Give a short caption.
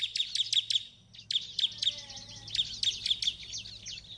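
Bar-winged prinia (ciblek) singing vigorously.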